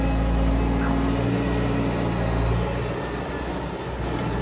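Liebherr R940 Demolition excavator's diesel engine running steadily, with a steady tone over it that stops a little before halfway through. The level drops slightly near the end.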